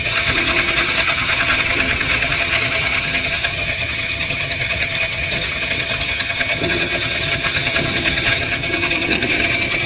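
Miniature toy blender's tiny electric motor running steadily, a high buzzing whir with a fast rattle, as it blends tomato soup.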